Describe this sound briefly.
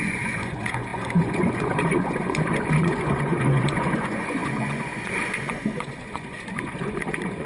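Underwater sound of scuba breathing through a regulator: exhaled bubbles gurgling.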